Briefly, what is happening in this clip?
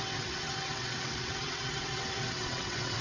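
Cordless drill spinning a flexible rod and rotary brush through a long dryer vent duct, clearing built-up lint.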